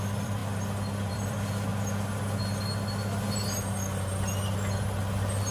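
Crawler bulldozer's diesel engine running steadily as the blade pushes a load of dirt, a constant low hum.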